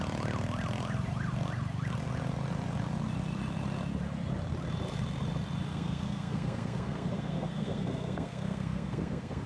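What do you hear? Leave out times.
Motorcycles riding through city traffic, heard from among them: a steady low engine and road rumble.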